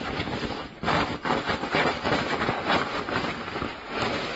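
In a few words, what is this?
plastic bag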